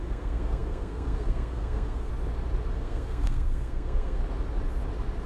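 Steady low rumble of road and wind noise heard inside a car's cabin cruising at expressway speed into a headwind, with one faint click about three seconds in.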